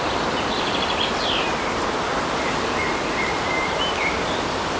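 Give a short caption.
Small birds chirping over steady outdoor background noise.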